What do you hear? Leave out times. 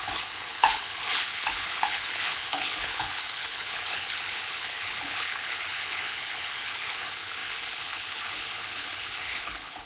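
Ground beef sizzling in a hot pan as it is stirred into the onions with a wooden spoon.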